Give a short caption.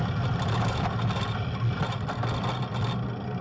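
Loud, steady road noise heard from a moving bicycle, with motor traffic running alongside.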